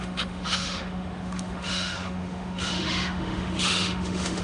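Seagulls calling: several short, harsh calls about a second apart, over a steady low hum.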